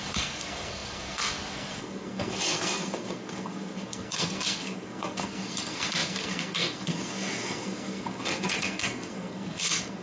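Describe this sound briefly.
Glued-on grille cloth being torn and peeled off a small plastic RCA surround speaker cabinet: irregular sharp crackles and clicks of fabric ripping away from the plastic, coming in quick runs.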